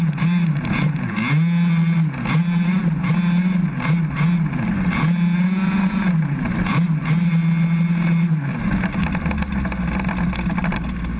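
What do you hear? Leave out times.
Small two-stroke petrol engine of an HPI Baja 5SC 1/5-scale RC truck, heard from onboard while driving, revving up and down again and again as the throttle is worked.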